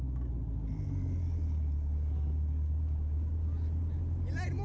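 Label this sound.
car engine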